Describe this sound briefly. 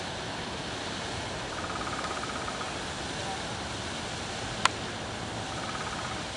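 Outdoor ambience: a steady hiss with a few sharp clicks.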